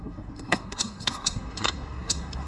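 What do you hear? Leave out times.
Sharp clicks and taps of metal parts being handled, as a billet alternator adjuster bracket is fitted against a GM alternator's cast aluminium housing.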